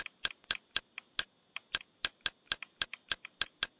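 Short, sharp button clicks in a quick, uneven series, about five a second, as a menu list is scrolled down with repeated presses.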